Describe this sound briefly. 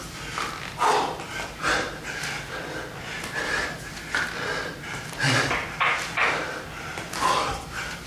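A man breathing hard during a strenuous floor exercise.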